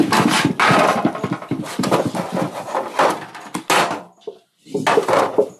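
A greased hand rubbing over the inside of a sheet-metal baking tray. About three seconds in there are two sharp metal clanks as the trays are shifted against each other.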